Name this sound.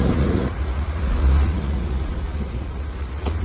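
heavy machinery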